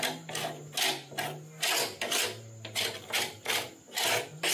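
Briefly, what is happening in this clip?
Stiff paintbrush scrubbing caked rust and dirt off the inside of a banana chopper's steel housing.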